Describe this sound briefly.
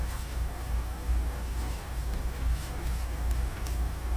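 Stylus scratching and lightly tapping on a graphics tablet, with scattered faint strokes, over a steady low hum.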